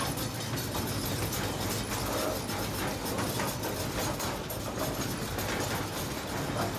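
A 15-inch gauge miniature train running along its track, heard from aboard a passenger car: a steady rumble of the cars rolling, with the wheels clicking over the rails.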